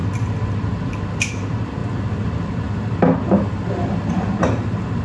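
Four knocks and clinks of kitchenware, the loudest about two and a half seconds in, over a steady low hum.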